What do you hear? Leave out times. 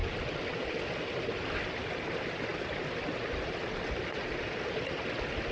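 Steady rushing of running water from a stream, with low gusts of wind buffeting the microphone. A few faint clicks come from handling a small titanium stove as it is unfolded and screwed onto a gas canister.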